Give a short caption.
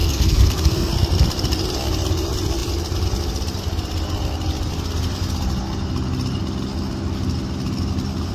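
An engine idling steadily.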